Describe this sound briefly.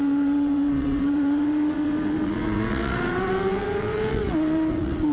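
Honda CBR600RR inline-four engine heard from the rider's seat under hard riding. It climbs in pitch as it accelerates, drops sharply at each upshift, and sinks more slowly as the throttle closes, several times over, with a low rush of wind underneath.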